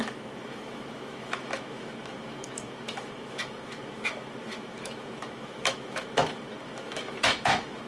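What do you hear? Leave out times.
A baby slapping and pressing the keys of a computer keyboard: irregular clacks and taps with pauses between.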